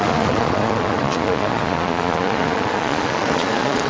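Steady road traffic noise, an even rush of passing vehicles.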